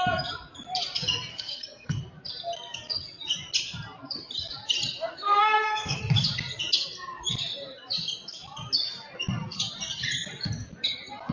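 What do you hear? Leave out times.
Basketball dribbled on a hardwood gym floor during live play, short repeated thuds, with players' voices and shouts echoing in a large gym.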